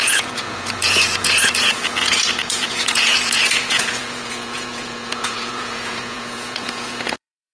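Hands handling the cables and plugs at a TV lift's control box: faint scratching and rustling with a few small clicks over a low steady hum. The sound cuts off abruptly near the end.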